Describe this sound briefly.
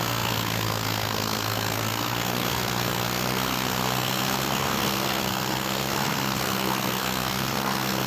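Eicher 557 tractor's diesel engine running hard while hitched to a soil-laden trolley.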